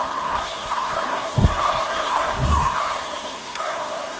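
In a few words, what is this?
hounds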